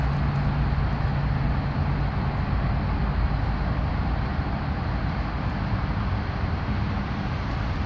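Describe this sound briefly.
Steady outdoor background rumble.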